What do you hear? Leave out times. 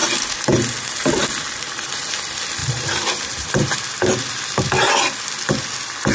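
Food sizzling in hot oil in a nonstick frying pan.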